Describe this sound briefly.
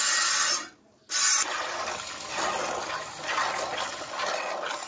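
Water buffalo milked by hand into a steel bucket.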